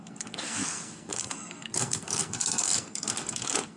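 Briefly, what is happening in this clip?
Clear plastic comic-book bags crinkling and rustling as a bagged comic is handled and pulled off the stack.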